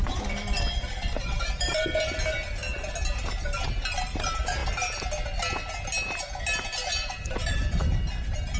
Pizol, Switzerland, Five Lakes Hiking Tour
Hiking in Switzerland, 2300 m altitude, trying to catch the last cable car which should take us back to the valley.... Five Lakes Hiking Route, Pizol, August 2009.